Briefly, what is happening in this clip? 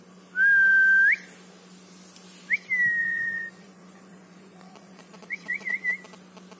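A person whistling clear notes to call a bird.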